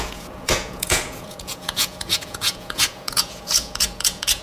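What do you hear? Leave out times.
Laser-cut plywood parts being pressed out of their sheet by hand.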